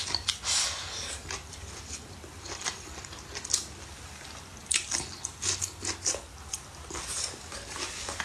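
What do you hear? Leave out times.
Wooden chopsticks tapping, clicking and scraping against a ceramic plate as rice and food are picked up and shovelled toward the mouth, with denser scraping bursts a few times.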